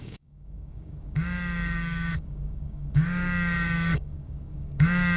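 An electric buzzing sounds three times at an even pace. Each buzz lasts about a second and holds one steady low pitch, with a faint hum between them.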